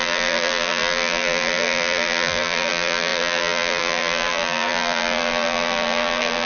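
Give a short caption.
Hand-held hair dryer running steadily: a blowing rush with a steady low hum, drying a dog's wet coat.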